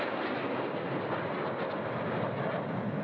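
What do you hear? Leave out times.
Jet engines of a formation of aerobatic display jets flying past overhead: a loud, steady rush of engine noise.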